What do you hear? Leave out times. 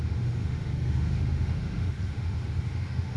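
Steady low rumble of a car's engine and tyres heard from inside the cabin while driving slowly in city traffic.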